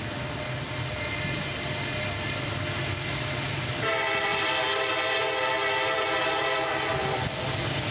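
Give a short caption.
CSX diesel freight locomotive approaching under a steady engine rumble, its multi-tone air horn sounding two long blasts, a short one and a final long one: the standard grade-crossing signal.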